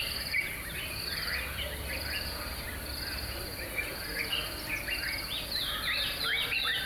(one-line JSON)
{"title": "Malindela, Bulawayo, Zimbabwe - Dawn chorus", "date": "2014-01-26 05:31:00", "description": "Malindela dawn chorus", "latitude": "-20.18", "longitude": "28.60", "altitude": "1367", "timezone": "Africa/Harare"}